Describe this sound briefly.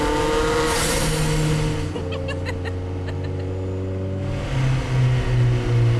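Pogea Racing ARES002, a tuned Abarth 500 with a 1.4-litre turbocharged four-cylinder, accelerating hard. It climbs in pitch through the gears several times, each run cut off by a gear change.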